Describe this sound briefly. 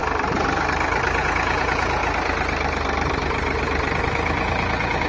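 Diesel tractor engines idling steadily at close range, with a few brief knocks.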